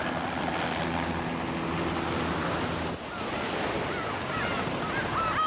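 Wind and surf noise, with a flock of birds starting to call near the end; helicopter rotor noise drops away in the first half-second.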